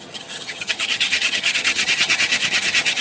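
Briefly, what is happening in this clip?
Food prep on a wooden cutting board: a few light knocks of things being picked up and set down.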